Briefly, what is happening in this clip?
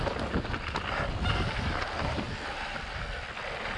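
Mountain bike riding down a steep dirt trail: wind rumbling on the microphone over the steady noise of tyres on dirt, with irregular knocks and rattles from the bike over bumps.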